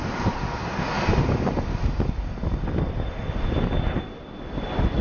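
Embraer 175 regional jet's two GE CF34-8E turbofans running at takeoff thrust as it lifts off: a loud, uneven rumble, with a faint steady high whine coming in about halfway through.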